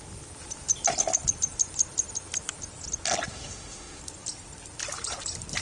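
A hand digging into a burrow in wet mud, with wet squelching and splashing of muddy water. A quick run of small sharp clicks comes in about half a second in, with two louder wet splats, the second about three seconds in.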